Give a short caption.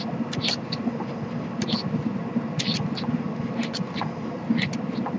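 Pages of a small glossy CD photo booklet being turned by hand: faint, irregular paper flicks and rustles, some coming in quick clusters.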